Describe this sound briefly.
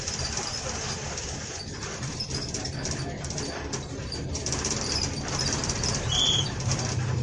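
A state transport bus's diesel engine running as the bus drives along, heard from inside the driver's cab.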